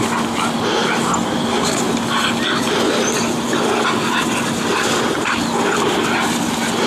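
Two dogs play-wrestling on grass, heard faintly as a run of short, irregular breathy sounds and scuffles.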